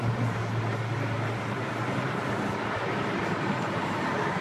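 Cammed 7.0-litre LS7 V8 of a 2008 Corvette C6 Z06 with long-tube headers, heard from inside the cabin, droning steadily at highway cruise over tyre and road noise; the drone eases about halfway through.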